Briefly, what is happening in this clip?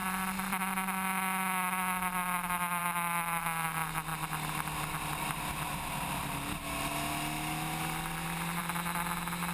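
Sport motorcycle engine running hard at track speed.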